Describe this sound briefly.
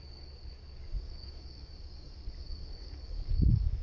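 Steady high-pitched insect trilling.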